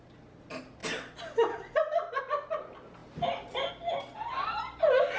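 Young women laughing and giggling in short bursts, starting about a second in.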